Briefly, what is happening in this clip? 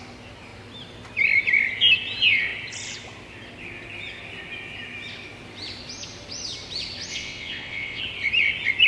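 Birds singing and chirping continuously.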